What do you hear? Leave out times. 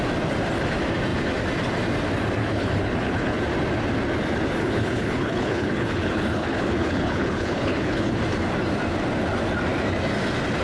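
Double-stack intermodal freight train's well cars rolling past on a steel girder bridge: a steady, loud run of wheel and rail noise that does not let up.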